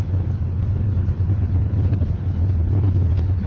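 Steady low rumble of a car driving along a town street, heard from inside the cabin: engine and tyre noise. A faint click comes about three seconds in.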